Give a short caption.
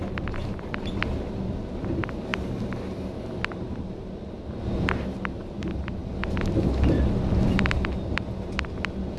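Cabin sound of a bus on the move.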